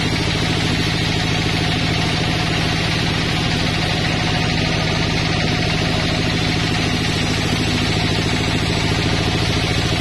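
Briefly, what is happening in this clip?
Sawmill saw running steadily while cutting a slab off a log fed through on the carriage: a constant machine hum with several steady tones under the noise of the cut.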